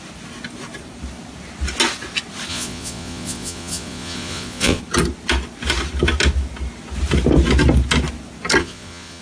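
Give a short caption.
Hands fitting a power supply board into an aluminium enclosure and pressing it down onto brass headers: scattered clicks, taps and scrapes of the board and the metal case being handled.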